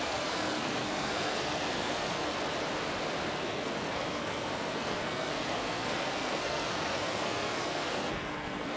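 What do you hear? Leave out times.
Onboard sound of a brushless electric RC plane in flight: loud wind rush over the camera's microphone, with the steady hum of the electric motor and propeller, which fades in and out.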